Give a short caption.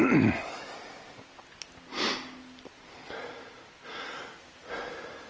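Hard, wheezing breathing of a hiker on an uphill forest trail.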